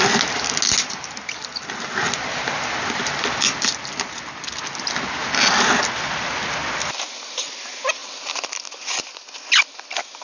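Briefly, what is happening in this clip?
Plastic wrapping and packing tape crinkling and rustling, with scissors snipping through them in irregular clicks.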